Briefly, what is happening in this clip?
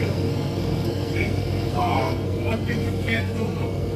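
Parked city transit bus running at idle, heard inside the passenger cabin: a steady low hum with a couple of even droning tones.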